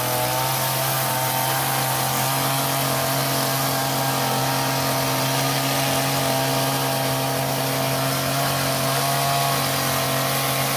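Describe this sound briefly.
Birds chirping faintly.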